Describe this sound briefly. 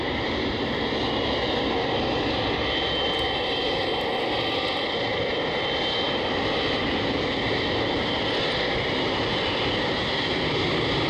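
Boeing 777-300ER's GE90-115B turbofan engines running at taxi power as the jet taxis: a loud, steady jet rumble with a high thin whine on top.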